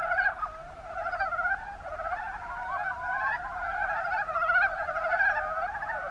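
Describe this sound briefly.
Mountain brown frogs (Rana ornativentris) calling: many short calls overlapping without a break.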